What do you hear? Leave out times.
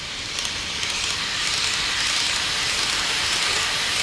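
Kato N-scale E233 model train running past on the track.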